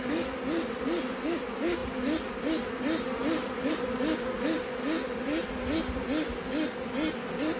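Honey bee swarm buzzing on the ground, a steady hum from thousands of wings. A regular chirping pulse, about two and a half a second, runs through it.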